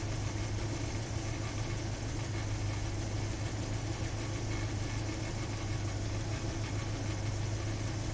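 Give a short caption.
Chevy 350 small-block V8 idling steadily, carrying a noise from the top end that sounds almost like a bad alternator bushing but seems to come from the back and side of the engine, which worries the owner.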